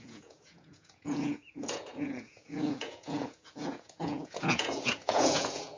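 Young puppies play-growling in a run of short growls as they wrestle, with scuffling on the floor and blanket that is loudest about four and a half to five and a half seconds in.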